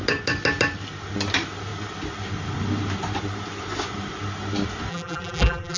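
Wooden spoon stirring lentil soup in a metal pot, then a quick run of light clicks and knocks. A steady low hum sets in under it, with a single loud thump near the end.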